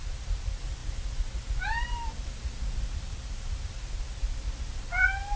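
A domestic cat meowing faintly twice, about three seconds apart, each call a short meow that rises and then falls in pitch. She is calling to be fed.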